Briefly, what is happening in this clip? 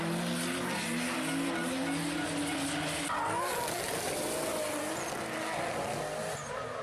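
Drift cars sliding sideways, engines held at high revs with the pitch rising and falling, over the hiss and squeal of spinning tyres.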